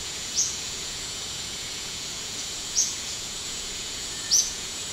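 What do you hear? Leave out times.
Steady, high-pitched chorus of insects.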